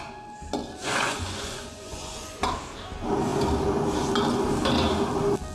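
Diced pork back fat being stirred in a pot of boiling water while it blanches. The utensil knocks against the pot several times, with a steady scraping for about two seconds past the middle.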